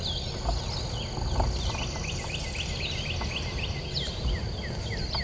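Songbirds singing in spring woodland: a rapid series of short downslurred chirps, joined by other scattered calls, over a steady high-pitched whine and a low wind rumble.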